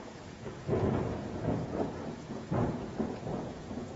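Thunder rumbling over steady rain: two rolls of thunder, about a second in and just before three seconds, each dying away over about a second.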